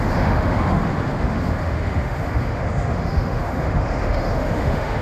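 Diesel locomotive running at a distance as it moves off with its train, a steady low rumble. Birds chirp a few times about two and a half to four seconds in.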